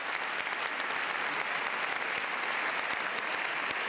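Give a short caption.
A concert audience applauding steadily.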